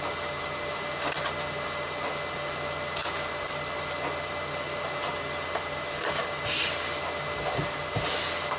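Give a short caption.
Small pointed scissors snipping into cardstock.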